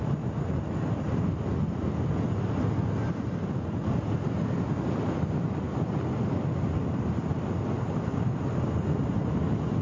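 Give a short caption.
Motorcycle cruising steadily on a highway at about 65 km/h, its engine and tyre noise under a heavy, even rush of wind over the microphone.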